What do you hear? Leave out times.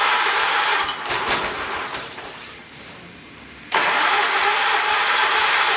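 The Kohler single-cylinder engine of a John Deere 212 lawn tractor cranking on its electric starter.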